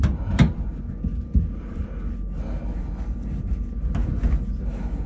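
A quick run of clicks and clunks in the first second, then a couple of single knocks, over a steady low hum: handling noise from drain-cleaning work under a kitchen sink.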